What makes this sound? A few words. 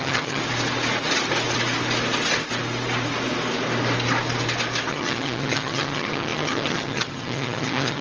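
wood shredder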